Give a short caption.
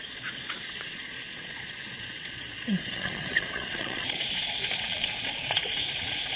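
Underwater sound of a scuba dive: a steady hiss with a few louder gurgling surges of bubbles, the diver's exhaled air rising from the regulator.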